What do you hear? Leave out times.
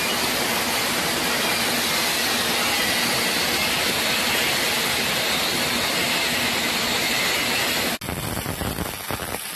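MIG welding arc: a loud, steady hiss.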